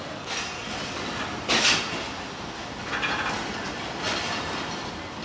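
Passenger train pulling out past a platform, with a steady rumble and a sharp clack of wheels over rail joints a little more than once a second, five in all.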